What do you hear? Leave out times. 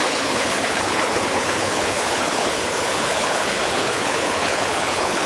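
Train of multi-level autorack freight cars rolling past close by: a steady, unbroken noise of steel wheels running on the rails.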